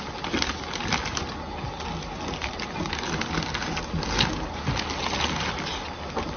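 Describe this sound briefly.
Clear plastic poly bags crinkling and rustling as they are handled, in uneven spells with small crackles and clicks.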